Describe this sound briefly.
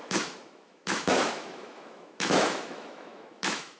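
A box of consumer aerial fireworks (a cake) firing its shots one after another.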